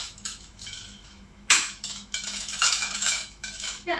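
A string of small plastic pumpkin lights clinking and rattling as it is handled, with one sharp click a little under two seconds in and a busier rattle after it.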